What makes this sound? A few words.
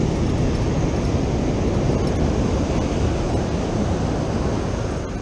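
ocean surf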